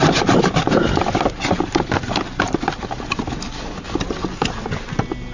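A cardboard box and its paper packing being handled and opened by hand: irregular rustling, crinkling and scraping with many small clicks and knocks, growing sparser near the end.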